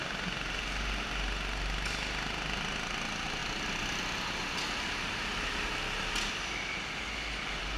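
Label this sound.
go-kart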